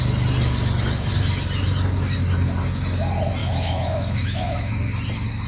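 Short bird calls a few times over a steady low hum.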